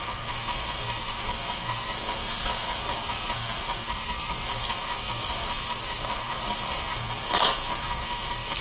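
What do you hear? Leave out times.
A steady electrical hum and buzz with a pulsing low drone, and a few faint clicks.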